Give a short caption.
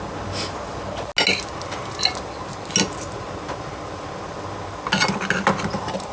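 Metal cutlery clinking and scraping against a plate while an omelette is cut with a knife and spoon.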